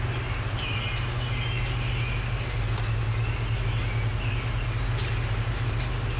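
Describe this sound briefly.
Songbirds singing short warbled phrases, with a pause between each, over a steady low rumble of distant traffic. Scattered faint ticks run through it.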